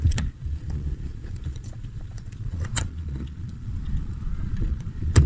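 Small plastic clicks and rattles from a Ford Falcon AU brake light switch being pushed onto the brake pedal bracket, over a steady low rumble. The sharpest clicks come about three seconds in and again near the end.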